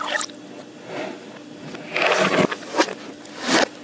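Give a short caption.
Milk and a plastic gallon jug being handled at a glass.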